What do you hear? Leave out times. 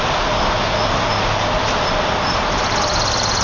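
Outdoor rural ambience.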